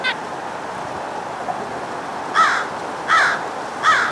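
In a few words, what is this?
nuthatch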